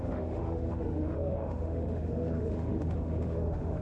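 Indistinct chatter of many players' voices across pickleball courts, with scattered sharp pops of paddles striking plastic pickleballs, over a steady low rumble.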